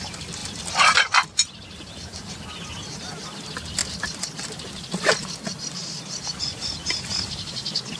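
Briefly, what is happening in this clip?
Scattered clicks and light rattles of a wicker picnic basket being handled: leather straps unbuckled and plates and metal cutlery shifted in their holders, over a low steady hum.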